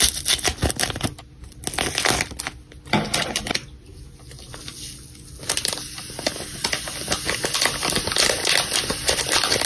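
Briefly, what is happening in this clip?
Plastic sachet crinkling and rustling in bursts as it is torn and squeezed to empty red granules into a jug of water.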